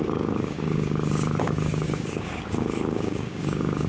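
Tabby cat purring close up while mouthing fabric, the purr swelling and easing in cycles of a second or two with each breath in and out. A single faint click about halfway through.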